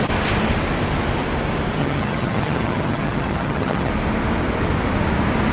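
Steady city street traffic noise: the even rumble and hiss of passing road vehicles. The sound drops out completely for a moment near the end.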